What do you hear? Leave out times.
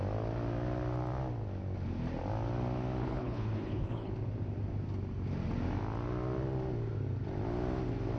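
Single-cylinder ATV engine revving up and down over and over on a rough dirt trail.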